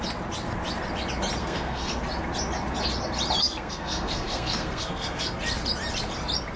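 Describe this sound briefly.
Small caged songbirds chirping and twittering in quick, high notes.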